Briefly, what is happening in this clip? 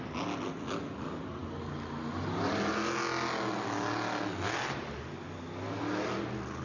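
El Toro Loco monster truck's supercharged V8 engine running loud, with a high whine.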